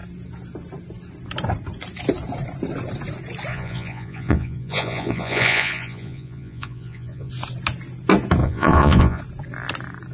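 Knocks and clicks of gear being handled in a small fishing boat, over a low steady hum, with a louder rattling, rustling clatter about eight to nine seconds in.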